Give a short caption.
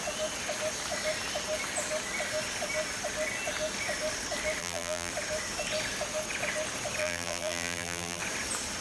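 Outdoor nature ambience: a steady hiss.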